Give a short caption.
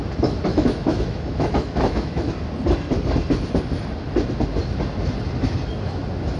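Pakistan Railways Awam Express passenger train running along the line: a steady low rumble of the coaches with the wheels clicking irregularly over the rail joints.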